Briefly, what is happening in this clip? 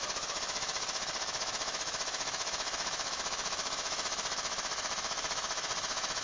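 Washing machine shaking itself apart, its drum and cabinet clattering in a rapid, continuous hammering that stays loud and steady throughout.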